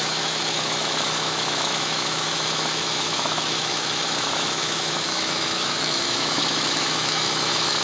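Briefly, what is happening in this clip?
Hand-guided embroidery sewing machine running steadily at speed, its needle stitching continuously as the hooped fabric is moved under it.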